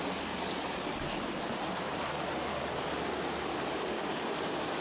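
Steady rush of creek water running over and between rocks.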